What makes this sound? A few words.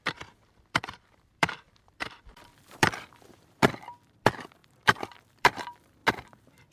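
mattock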